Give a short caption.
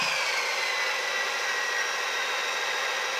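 Class 57 diesel locomotive sounds played through the small speaker of a Bachmann model's sound decoder.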